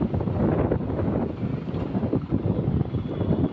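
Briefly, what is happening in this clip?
Wind buffeting the microphone on a moving motorbike, over road and engine noise.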